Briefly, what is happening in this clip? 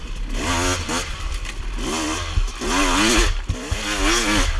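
Off-road enduro motorcycle engine revving up and down as it is ridden along a trail.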